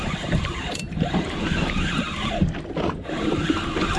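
Wind buffeting the microphone over water slapping against the hull of a small boat at sea, with a few light knocks.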